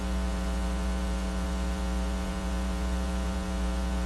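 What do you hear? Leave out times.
Steady electrical mains hum and buzz, a low drone with a stack of evenly spaced overtones over a faint hiss, never changing: the audio of a recording that captured no sound.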